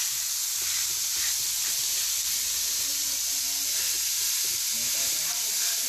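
Crumbled sausage and onions frying on an electric grill plate, with a steady sizzle. A spatula scrapes and stirs the meat across the plate.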